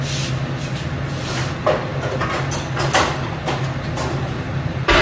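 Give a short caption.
Kitchen knocks and clunks over a steady low hum: two light knocks.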